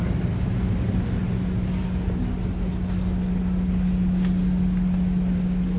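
Steady low hum and rushing air of an indoor air-conditioning unit, running constantly.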